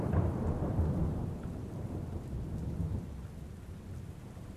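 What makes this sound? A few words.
thunderstorm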